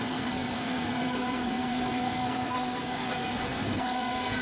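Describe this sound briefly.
CNC wood-carving router running steadily, its spindle giving a pitched whine over the noise of the bit cutting wood.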